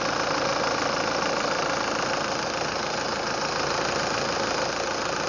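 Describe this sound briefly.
Citroën C5 X7's 2.0 HDi (RHH, DW10CTED4) four-cylinder turbodiesel idling steadily, heard close up in the open engine bay.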